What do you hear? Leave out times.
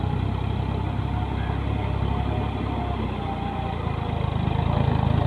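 Farm tractor's diesel engine running as it hauls a loaded earth trolley along a dirt track, growing louder as it comes closer.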